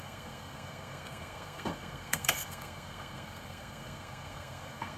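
Metal ladle stirring a pot of curry, with a few sharp clicks of the ladle against the stainless steel pot about two seconds in, over a steady low hum.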